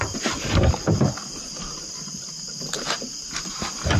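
A steady high-pitched chorus of night insects, crickets, chirring throughout. Over it come a few dull knocks and rustles, around the first second and again near the end, and two sharp clicks about three seconds in.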